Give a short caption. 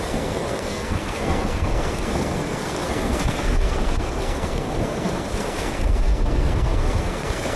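Sea surf breaking and washing over rocks, with gusts of wind buffeting the microphone; the noise swells in several surges.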